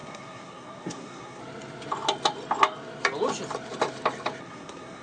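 Scattered metal clicks and clinks of a recovery hook and rigging being handled, starting about two seconds in, over a steady hum.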